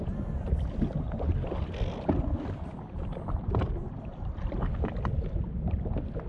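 Wind on the microphone and water slapping against the jet ski, with scattered small clicks and knocks as a fish is handled over the landing net.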